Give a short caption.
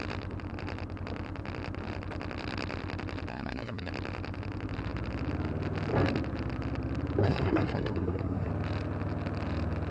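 A vehicle engine running steadily.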